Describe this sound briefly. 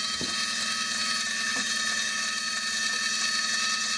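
Small shaded-pole motor of a Fr Sauter SW30 timeswitch running steadily, whirring as it winds up the clockwork spring reserve through its gearing and ratchet. It is a little bit too noisy, which the owner takes as a sign that it needs lubrication.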